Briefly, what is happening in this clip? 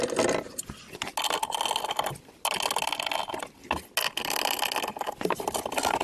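Power screwdriver running in three bursts, with short pauses between, as it drives the hinge screws out of a cabinet door. A few faint handling clicks come before the first burst.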